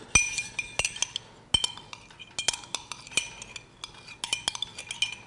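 Metal teaspoons clinking and scraping in a small glass and a small steel saucepan, as umeboshi plum is mashed with soy sauce in the glass. Quick irregular clinks, several a second, each ringing briefly.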